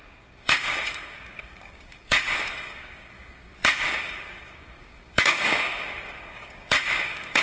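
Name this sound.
pistol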